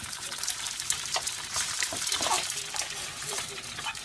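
Food sizzling in hot frying pans, with irregular scrapes and taps of a spatula stirring leftover yakisoba noodles and fried rice in a pan.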